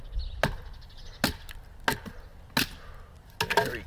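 A wooden baton knocks about six times on the spine of a Cold Steel bowie knife, driving the blade down through a stick of wood to split it. The strikes come roughly one every two-thirds of a second, with the last two close together near the end.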